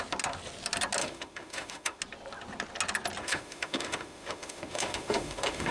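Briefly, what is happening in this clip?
Latch and lever handle of a steel garden gate being worked by hand: repeated metallic clicks and rattles.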